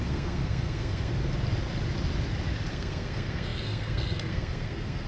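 Steady wind buffeting the microphone over the low rumble of a vehicle riding through wet city traffic. A faint, brief high tone sounds about three and a half seconds in.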